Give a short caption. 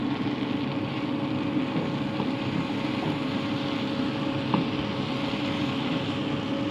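Chopped tomatoes, onion and parsley sizzling in a frying pan while a spatula stirs them. There are a few sharp taps of the spatula against the pan, and a faint steady hum underneath.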